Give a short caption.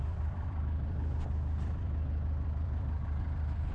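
Tractor engine idling steadily, a constant low even-pulsed running sound with a few faint knocks and scrapes over it.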